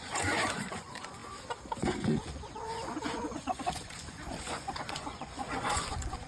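Chickens clucking with short scattered calls, with two dull thuds about two seconds in.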